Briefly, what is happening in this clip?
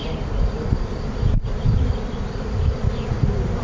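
Dense cloud of honeybees flying in the open, a steady loud buzzing hum: an agitated colony driven out of its nest under the roof by the smell of mirbane (nitrobenzene) essence.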